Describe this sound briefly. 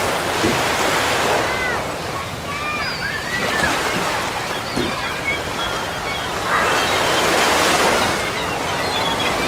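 Ocean surf washing onto a beach.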